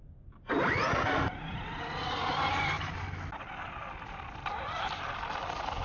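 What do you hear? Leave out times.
Traxxas Rustler 4x4 VXL RC car's brushless electric motor and drivetrain whining as it is driven over muddy grass, the pitch rising and falling with the throttle.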